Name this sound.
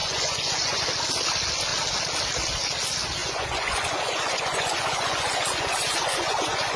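stream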